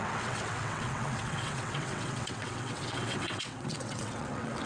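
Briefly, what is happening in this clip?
Clicks and clinks as the 5/8-inch oil drain plug of a 2003 Lincoln LS is worked loose.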